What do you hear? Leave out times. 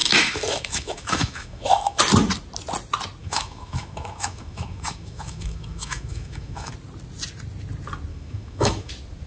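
Glossy slime being handled: scattered sticky crackles and squelches as thick pink slime is squeezed out of a plastic bottle into the tray, getting denser as it goes.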